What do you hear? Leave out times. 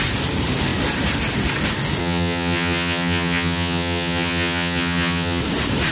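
Freight train of open-top coal wagons rolling past: a steady rumble of steel wheels on rail, with a regular clickety-clack as the wheelsets cross rail joints.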